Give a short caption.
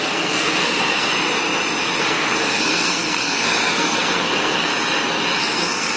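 Hand-held gas torch burning with a steady rushing hiss as its blue flame is swept over pine boards, scorching the wood.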